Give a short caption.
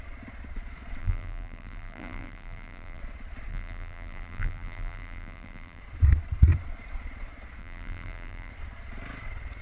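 Dirt bike engine running and pulling on a rocky trail, heard through a helmet-mounted camera, with clatter and knocks from the bike over rocks and brush.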